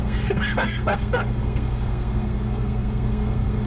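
A steady low hum, several even tones with a hiss above them and no change in pitch, as from a fan, air conditioner or electrical hum in the room.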